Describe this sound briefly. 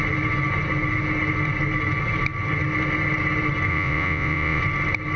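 John Deere tractor running steadily under way across a corn stalk field, heard close up from the front end, with a steady high whine over the engine. A few sharp knocks break in now and then.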